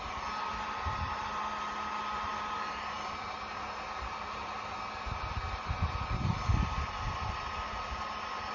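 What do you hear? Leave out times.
Handheld electric heat gun running steadily, blowing hot air with a constant motor whine and hum while it heats a mower deck decal to loosen its glue.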